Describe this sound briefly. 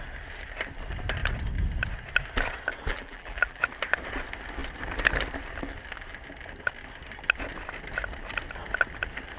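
Mountain bike riding fast down a dirt trail.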